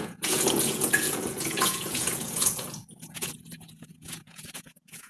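Dirty cleaning liquid pouring out of a car intercooler and splashing into a plastic bowl for about three seconds, then only a few small splashes and drips as it stops.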